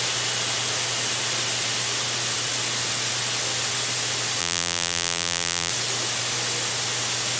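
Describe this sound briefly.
Steady, even hiss with a constant low hum, the ambient noise of an outdoor webcam's microphone.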